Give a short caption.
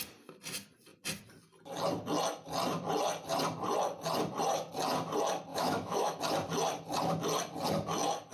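Hand file rasping a rope groove into a pulley.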